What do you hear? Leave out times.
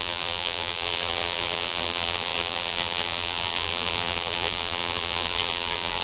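Steady rain falling.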